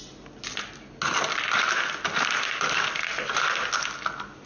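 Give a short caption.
Expanded clay (LECA) pebbles and bark potting mix rattling and crunching in a plastic bowl as a plastic scoop digs and stirs through it: a string of sharp clicks.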